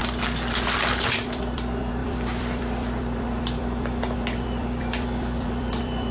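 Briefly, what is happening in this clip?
Irregular light taps, slaps and claps of hands striking each other and the chest while signing. There are a couple early.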